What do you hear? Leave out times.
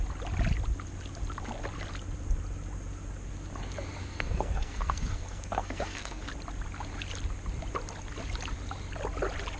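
Double-bladed kayak paddle dipping into and pulling through calm river water, stroke after stroke, with irregular splashes and drips from the blades over a steady low rumble.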